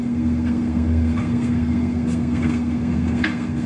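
A steady low rumble under a constant hum, with faint rustles and a few light ticks, one sharper about three seconds in, as hands fold a paper-thin egg roll wrapper.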